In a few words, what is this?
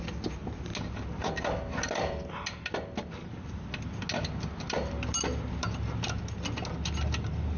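alternator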